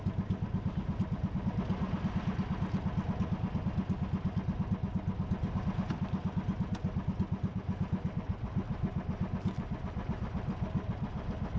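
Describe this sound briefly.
Small single-cylinder boat engine running steadily at low revs, with an even, rapid chugging beat.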